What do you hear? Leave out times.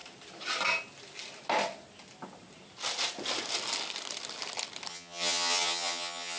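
Two sharp knocks.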